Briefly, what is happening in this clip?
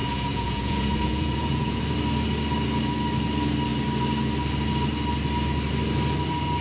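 Narrow-gauge diesel locomotive horn sounding two long blasts.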